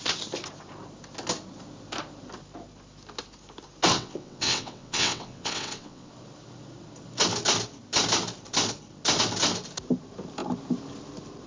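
Typewriter keys clacking in bursts of rapid keystrokes, with short pauses between the bursts.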